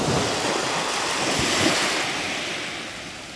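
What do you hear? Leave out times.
Small waves breaking on a shingle beach: two swells of surf.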